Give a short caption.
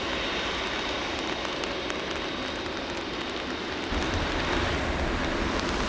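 Boeing 747 freighter's four jet engines running at low taxi thrust with a thin high whine, under the steady hiss of rain.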